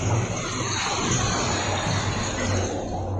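Sea water sloshing and splashing around a swimmer, heard as a steady rushing noise.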